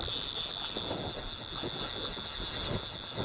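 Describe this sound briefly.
Steady high-pitched chirring of insects in the bankside grass.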